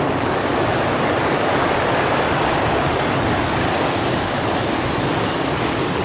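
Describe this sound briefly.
Heavy ocean surf breaking and washing up the beach.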